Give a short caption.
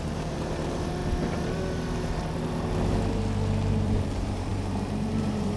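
Manitou MSI 30T forklift's diesel engine running steadily while it handles a heavy stone slab.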